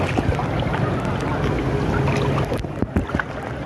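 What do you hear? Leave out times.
Water splashing and flowing in a shallow spring-fed stream, with scattered sharper splashes.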